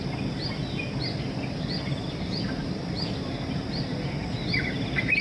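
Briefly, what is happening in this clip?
Tropical outdoor ambience: insects chirring steadily.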